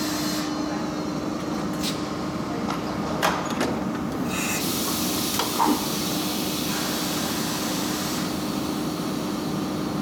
Manlleu, Barcelona, España - Estació de tren
Estació de tren
Manlleu, Barcelona, Spain, 23 May, ~04:00